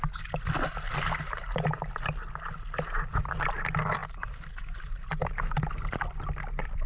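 Sea water splashing and gurgling around a half-submerged camera as a large octopus's arms thrash at the surface, with many short sharp splashes and clicks over a steady low rumble.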